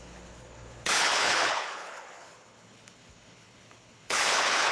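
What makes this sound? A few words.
pistol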